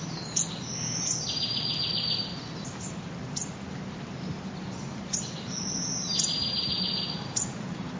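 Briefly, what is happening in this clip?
Small birds singing.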